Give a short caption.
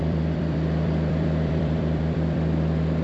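Large farm tractor's diesel engine under load.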